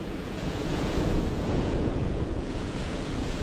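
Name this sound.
ocean waves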